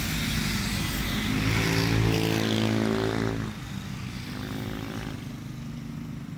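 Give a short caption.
Road traffic: several vehicles pass one after another over a steady low rumble, and their engine notes swell and fade.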